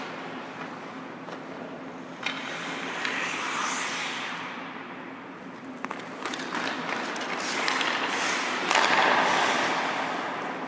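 Hockey skate blades carving and scraping on rink ice, swelling as skaters move, with a few sharp clicks of sticks and puck. The loudest part is a long skate scrape on the ice about nine seconds in.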